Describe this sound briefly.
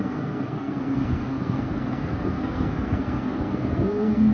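A motor vehicle engine running.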